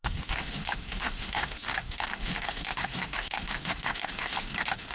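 Hooves of two Friesian horses trotting on a paved road, a fast, uneven clatter of overlapping hoofbeats.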